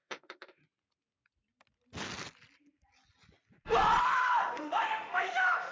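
A short, sharp burst of noise about one and a half seconds in, then a group of men shouting and screaming loudly together from about three and a half seconds in.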